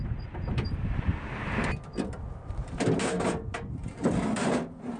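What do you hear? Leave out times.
Large fieldstones knocking and scraping against one another as they are set onto a full load in an ATV cargo box.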